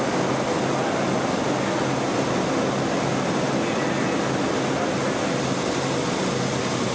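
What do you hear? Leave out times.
Steady, loud jet-engine and airflow noise inside a parabolic-flight aircraft's cabin, with a faint low hum, as the plane flies a high-g pullout into a parabola.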